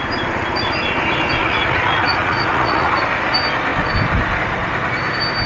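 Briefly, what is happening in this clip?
Road traffic heard from a slow-moving motorcycle in a jam: the motorcycle's engine and the surrounding trucks make a steady, even rumble. Faint, short high chirps repeat throughout.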